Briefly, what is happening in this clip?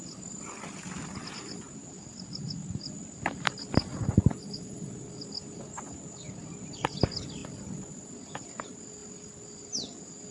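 Insects keep up a steady high-pitched drone with repeated short chirps, in a quiet swampy pond-side ambience.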